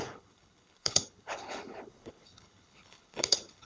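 Computer mouse clicking on a desk, three sharp clicks about a second or more apart, the later two each a quick double click, with soft rustling between them.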